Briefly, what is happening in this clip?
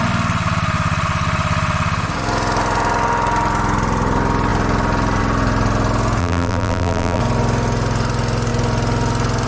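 Small petrol engine of a Dayliff mobile fire-fighting pump, freshly pull-started and running steadily as it drives the pump.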